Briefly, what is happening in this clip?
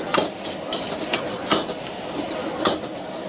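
Noodles sizzling as they are stir-fried in a large steel wok, with frequent sharp clanks and scrapes of a steel ladle and spatula against the wok.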